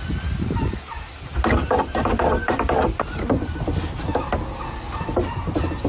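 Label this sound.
fowl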